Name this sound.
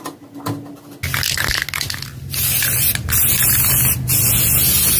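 spray can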